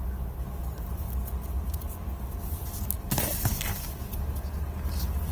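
Needle and silk thread drawn through linen fabric in an embroidery hoop, with hands rubbing the cloth: a few short scratchy rustles, the clearest about three seconds in and near the end, over a steady low hum.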